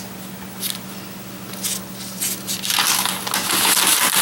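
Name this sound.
paper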